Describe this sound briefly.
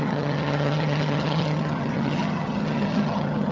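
Hobby stock race cars running on the track, a loud, steady engine drone from several cars at once.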